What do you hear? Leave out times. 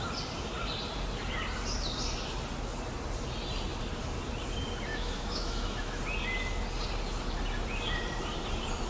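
Chicken pieces sizzling in hot oil in a clay pot as they are tipped in and stirred, a dense steady hiss.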